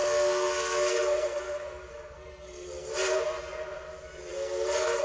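Multi-chime steam locomotive whistle sounding a long chord. It swells louder three times, with a rush of steam at each swell, as the whistle is worked.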